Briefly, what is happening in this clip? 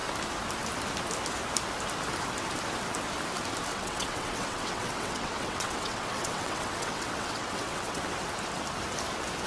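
Steady rain, an even hiss with scattered small drop ticks.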